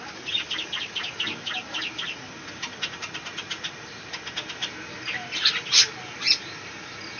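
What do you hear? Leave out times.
Budgerigars chirping.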